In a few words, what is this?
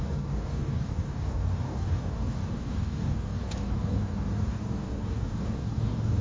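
scissors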